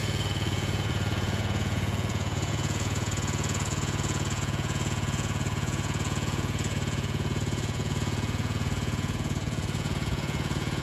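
Engine of a Woodland Mills portable bandsaw mill running steadily, driving the band saw as the saw head is worked along a log.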